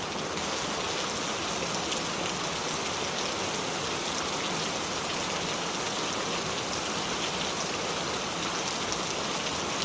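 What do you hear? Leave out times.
Gentle rain falling steadily, an even, unbroken hiss of many drops with no change in strength.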